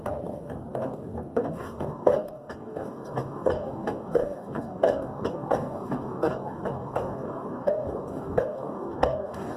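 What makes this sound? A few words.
footfalls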